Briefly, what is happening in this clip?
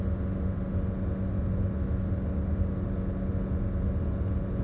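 Car engine and tyre noise heard from inside the moving car, a steady low drone.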